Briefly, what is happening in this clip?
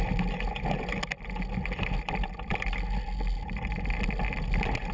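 Mountain bike descending a rocky dirt trail: wind rushing over the camera microphone and the bike rattling over stones, a loud steady rumble with a few sharper knocks.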